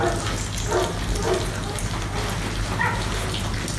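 A litter of five-week-old St Bernard puppies eating kibble from a shared pan: faint short whines and squeaks, with small clicks and crunches of dry food.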